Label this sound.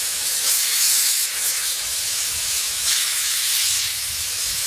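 steam locomotive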